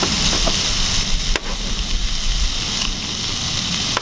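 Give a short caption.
Slices of beef tongue sizzling on a small grill plate.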